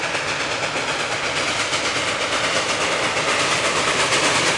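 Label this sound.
steam train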